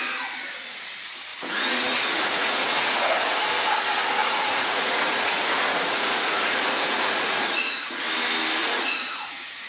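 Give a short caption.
CPT 120-bar pressure washer running: a steady motor whine under the hiss of the water jet spraying a motorcycle.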